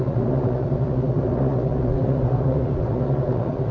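Steady low mechanical hum of a large engine or motor running at a constant speed, with a droning tone and its overtones that hold unchanged throughout.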